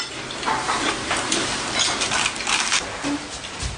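Cutlery clinking and scraping on dinner plates, a scatter of light irregular taps, with a dull low bump near the end.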